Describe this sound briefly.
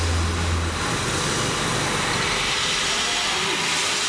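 Fiber laser cutting machine cutting rows of holes in carbon steel sheet: a steady hiss of assist gas from the cutting head.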